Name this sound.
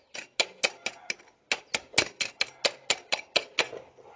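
chipping hammer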